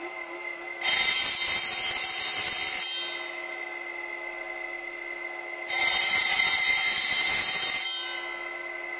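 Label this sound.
power hone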